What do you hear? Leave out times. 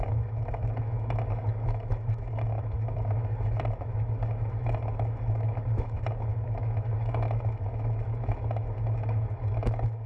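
Bicycle rolling over a concrete path, heard through a handlebar-mounted GoPro: a steady low rumble from the tyres and vibration, with frequent small rattles and knocks over bumps and joints.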